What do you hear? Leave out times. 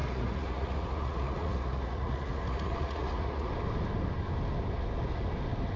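Steady wind rumble on a handlebar-level action camera's microphone from a road bike moving at speed, with road noise.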